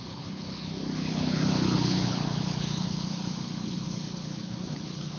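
A motor vehicle passing at a distance: a low engine and road hum that swells to its loudest about one and a half seconds in, then slowly fades.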